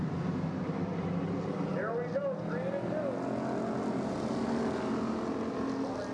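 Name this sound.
race cars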